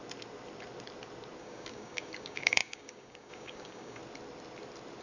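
An elderly cat eating small dry crunchy cat treats off a tile countertop: faint scattered clicks of mouth and treats, with a short run of louder clicks about two and a half seconds in.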